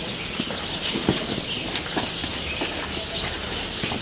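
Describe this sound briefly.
Many birds chirping at once in a steady, dense chorus, with scattered short knocks close by.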